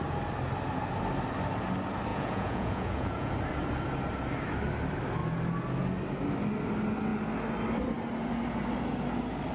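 City transit buses running through an intersection over steady street traffic: one bus pulls away, then a second turns close by and passes, its engine hum joined by a rising whine about halfway through as it accelerates.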